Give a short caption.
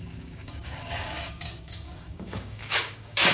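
A cloth shop rag being handled and shaken out: two swishes of cloth.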